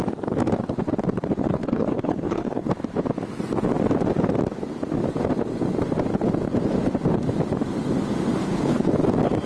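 Wind buffeting a camcorder microphone held out of a moving car, with the car's running and road noise underneath.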